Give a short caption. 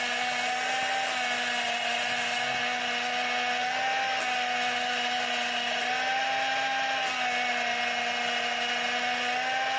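Small electric motor driving the gearbox of a 1/35 Sherman tank model converted to radio control, running with a steady whine.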